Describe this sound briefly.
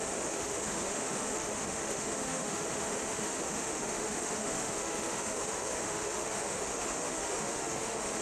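Richpeace multi-needle computer quilting machine running, its long row of needles stitching fast enough to blend into one loud, steady noise.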